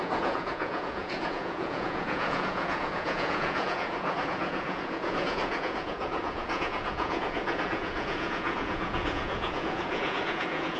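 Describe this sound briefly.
Ex-Queensland Railways steam locomotive 218A and its carriages running along the line: a steady, continuous train noise with no break.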